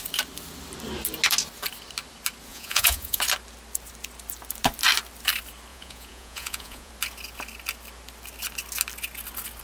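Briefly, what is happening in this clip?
Scattered light clicks and taps of small parts being handled by hand: a thin brass tube, a tube of glue and a plastic syringe on clear tubing.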